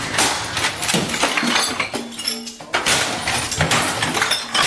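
Glass clinking and shattering: a dense run of sharp crashes and tinkling that carries on through the whole stretch.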